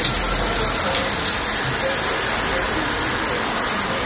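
Battered food deep-frying in a large wok of hot oil: a steady sizzle with scattered small pops and crackles.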